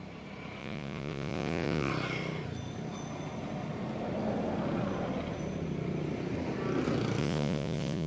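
A motor vehicle's engine running as it passes, with a steady low hum that swells about one and a half seconds in and again near the end.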